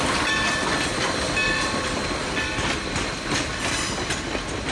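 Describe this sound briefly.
A steam-hauled passenger train rolling past, its coach wheels clattering over the rail joints.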